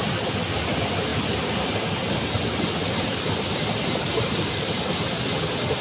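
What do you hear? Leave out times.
Steady rush of stream water pouring over rock slabs and boulders at a small waterfall.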